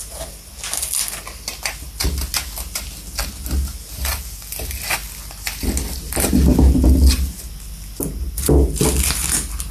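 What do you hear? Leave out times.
Irregular workbench handling noise: rustling, scraping and light clicks of parts and materials being handled.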